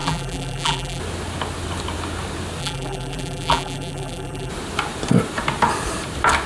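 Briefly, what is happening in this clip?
Scattered faint clicks and ticks, about eight of them.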